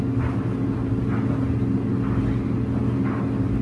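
A steady low mechanical hum, with faint soft sounds about once a second over it.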